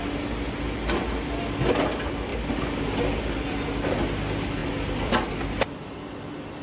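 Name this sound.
backhoe loader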